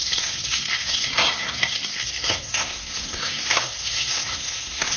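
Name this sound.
frying vegetables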